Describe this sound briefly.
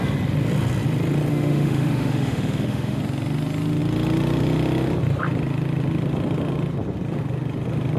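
Small motorcycle engine running under way, its pitch rising and falling in stretches as it speeds up and eases off. A few short sharp sounds are scattered through it.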